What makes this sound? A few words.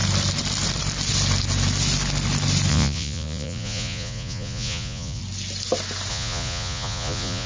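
frying food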